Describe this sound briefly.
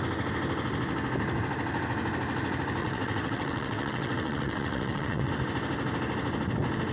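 A crane barge's diesel engine runs steadily alongside while its deck crane works, with a few short, louder knocks and clanks scattered through.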